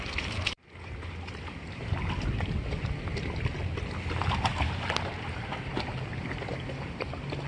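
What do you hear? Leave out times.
A small dog paddling in a swimming pool, the water sloshing and gurgling, over a steady low rumble.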